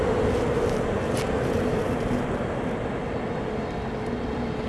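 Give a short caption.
Electric locomotive and its passenger coaches running past, with a steady whine from the locomotive over the noise of wheels on rails.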